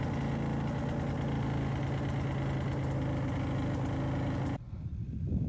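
Snowmobile engine running steadily at an even pitch, stopping abruptly about four and a half seconds in; softer uneven noises follow.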